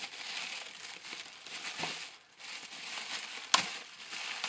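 Plastic poly mailer bag crinkling and rustling as it is pulled open by hand. There are two sharp snaps, the louder one near the end.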